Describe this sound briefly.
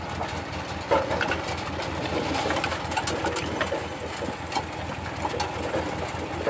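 Engine of potato-harvesting machinery running steadily, with continuous rattling and clicking on top.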